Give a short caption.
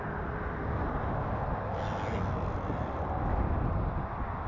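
Steady road traffic noise from vehicles on the bridge.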